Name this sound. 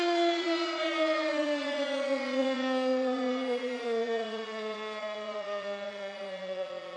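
siren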